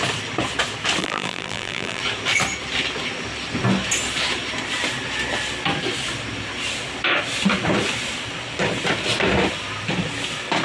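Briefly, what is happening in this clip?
Metal cookware clinking and knocking irregularly, about a dozen sharp strikes, some in quick clusters, over a faint steady hiss.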